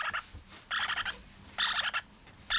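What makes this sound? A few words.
parakeet chick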